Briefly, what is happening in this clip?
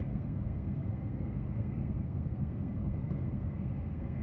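Interior running noise of an N700 series Shinkansen travelling at speed: a steady low rumble of wheels and rushing air, with a faint thin high tone through much of it.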